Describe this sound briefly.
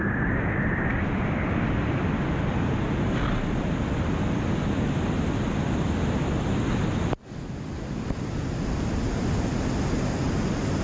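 Whitewater rapids rushing loudly around a kayak as it runs them.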